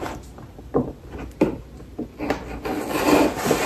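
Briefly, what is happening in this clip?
Cardboard box being handled and opened: faint, intermittent rubbing and scraping of the lid and packaging, with a few light knocks.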